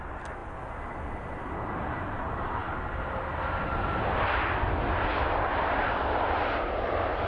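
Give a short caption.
The CFM LEAP-1B turbofans of a Boeing 737 MAX 8 running loud as the airliner rolls down the runway after touchdown.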